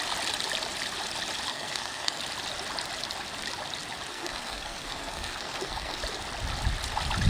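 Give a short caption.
Stream water flowing steadily.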